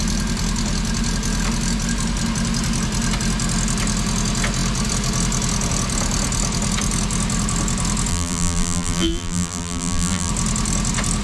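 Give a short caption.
Turbocharged Ford Zetec four-cylinder engine idling steadily.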